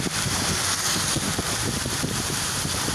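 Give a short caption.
Steady road noise from a moving vehicle driving on a wet road in rain.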